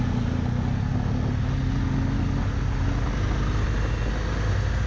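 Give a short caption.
BMW R1200GS flat-twin engine running steadily while the motorcycle rides a gravel trail, over tyre and wind noise.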